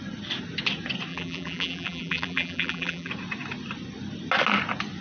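Wooden chopsticks tapping and scraping inside a small plastic sauce cup to get sambal out, a run of light clicks, then a couple of louder sharp knocks about four and a half seconds in.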